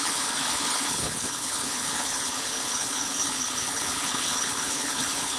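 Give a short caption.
Band sawmill running, its blade cutting lengthwise through a large log with a steady whining machine noise.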